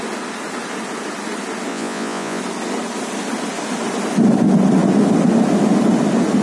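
Heavy rain pouring with a steady hiss. A little over halfway through, a low thunder rumble sets in suddenly, louder than the rain, and keeps rolling.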